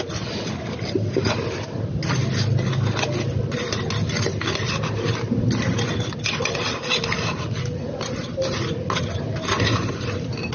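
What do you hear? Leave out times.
Rock salt being shaken out of a steel bowl onto dried spices in a ceramic bowl. The steel bowl makes repeated light clinks and scrapes.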